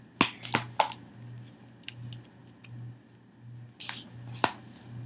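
A click-pen eye brightener being clicked to push product up to its brush tip: a few sharp small clicks about half a second to half a second in, and again around three and a half seconds in. Under them runs a faint low hum that pulses a little more than once a second.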